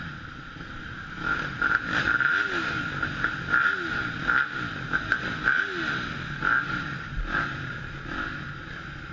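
Several off-road motorcycle engines idling together, with throttle blips rising and falling in pitch about three times around the middle.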